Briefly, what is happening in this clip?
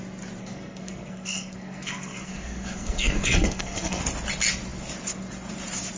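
Conure bathing in a shallow dish of water, flapping its wings and splashing in short, irregular bursts.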